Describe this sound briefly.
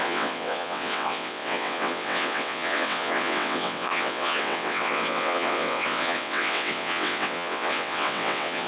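Scattered light clicks, taps and rustles of monkeys moving and picking at stone and leaf litter, over a steady high hiss.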